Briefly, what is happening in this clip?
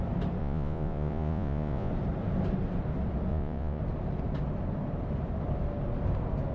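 Scania K410 coach cruising, heard from inside the front of the cabin: steady engine and tyre noise, with a few faint ticks.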